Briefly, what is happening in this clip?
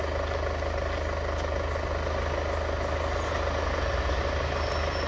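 A vehicle engine idling steadily as a low rumble.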